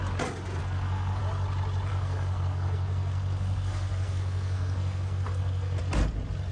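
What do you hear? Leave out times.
A steady low engine drone with a jet of water spraying against a van's windshield, heard from inside the cab.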